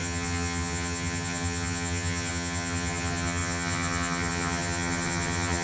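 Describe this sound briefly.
Low steady rumble of an approaching train, with a slow regular throb, growing gradually louder.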